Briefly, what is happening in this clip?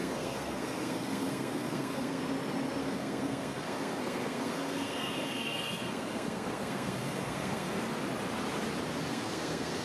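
Steady noise of heavy city road traffic.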